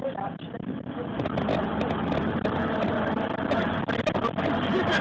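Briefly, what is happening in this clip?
Inside a moving bus: the engine and road noise drone steadily.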